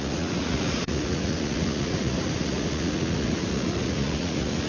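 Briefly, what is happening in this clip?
Mountain stream water rushing steadily.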